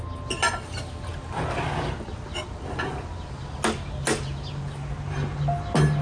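Sharp clicks and knocks from a glass bottle being handled and uncapped: two close together about three and a half seconds in, and the loudest near the end as the cap is twisted off.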